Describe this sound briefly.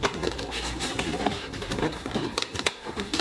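Fingers picking at and tearing open a perforated cardboard advent-calendar door, a dense run of irregular crackling, scraping and tearing of thin card, with a small paper-wrapped item pulled out of the compartment.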